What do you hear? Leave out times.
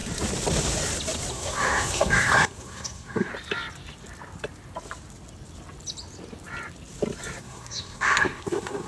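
A flock of house crows cawing on and off as they feed.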